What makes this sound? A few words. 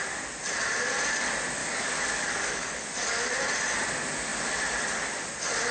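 rowing machine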